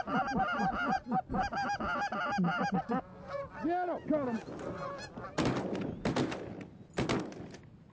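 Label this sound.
geese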